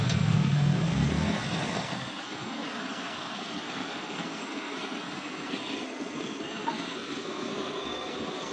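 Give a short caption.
Steady hiss of a gas brazing torch flame playing on a refrigerator's refrigerant line joint as it is brazed.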